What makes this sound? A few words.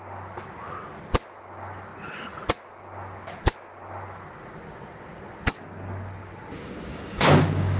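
shotgun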